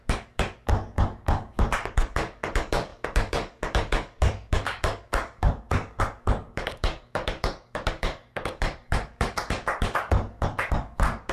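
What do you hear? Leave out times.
Tap dancing in metal-plated tap shoes on a hardwood floor.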